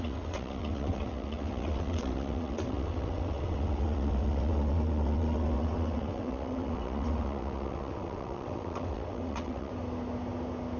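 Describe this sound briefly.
Semi truck's diesel engine and road noise heard from inside the cab while driving slowly.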